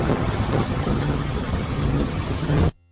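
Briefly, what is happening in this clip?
Steady rain with rolling thunder.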